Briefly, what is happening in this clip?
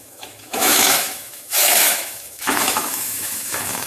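Stainless steel idli steamer being opened and its plate of hot idlis lifted out.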